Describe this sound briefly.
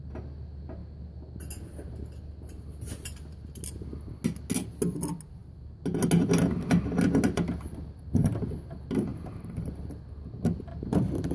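Pliers bending the tail of a No. 6 copper ground wire down and around a cold-water-pipe ground clamp: irregular metal clicks, clinks and short scrapes of the tool against the wire, clamp and screws.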